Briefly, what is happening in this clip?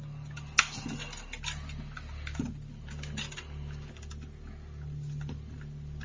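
Plastic parts and wire connectors of a robot kit clicking and rattling as they are handled, with scattered sharp clicks over a steady low hum.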